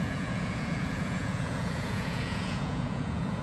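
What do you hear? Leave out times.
Drag racing car engines at a drag strip start line.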